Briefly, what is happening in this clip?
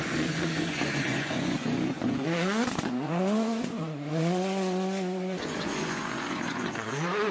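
Rally car engines at full throttle on a gravel stage, revving up through the gears in quick rising sweeps and dropping back on each shift and lift-off. Several passes follow one another, the first from a Porsche 911 rally car's flat-six as it slides through a corner.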